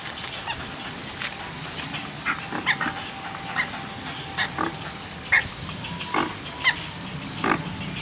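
Great white pelican chick giving short, sharp calls, about a dozen scattered through the middle of the stretch, over a steady low hum.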